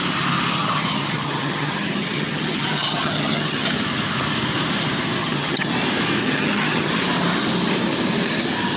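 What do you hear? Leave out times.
Steady low rumble of distant motor traffic.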